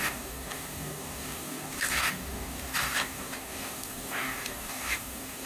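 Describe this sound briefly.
Plastic megaminx puzzle being turned by hand: short clacks of its layers twisting, about eight or nine turns at irregular intervals, over a faint steady hum.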